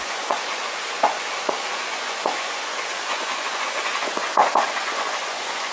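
Soft oil pastel stick rubbed over paper in short colouring strokes: a faint scratchy rubbing with a few light ticks, two of them close together about four and a half seconds in.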